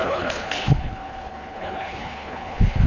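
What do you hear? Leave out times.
Dull, low thumps from hands handling a wall switch and pliers at an electrical box.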